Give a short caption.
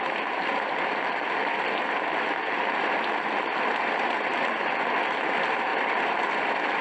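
Large theatre audience applauding: many hands clapping in a dense, steady wash that does not let up.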